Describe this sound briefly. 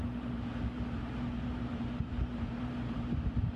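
Vintage Eskimo model 2020 20-inch box fan running on high: a steady rush of air over a constant low electric-motor hum.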